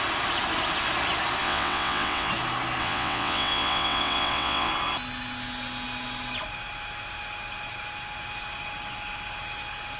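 Creality Ender 3 Pro 3D printer running: a steady fan whir with stepper-motor tones that change pitch or stop a few times as the axes move, the noise dropping to a quieter whir about five seconds in.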